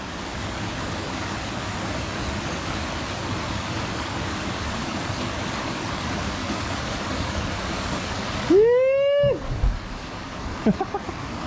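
Steady rush of falling water from a waterfall. About eight and a half seconds in, a person gives one loud, short shout that rises and then holds, and a few brief voice sounds follow near the end.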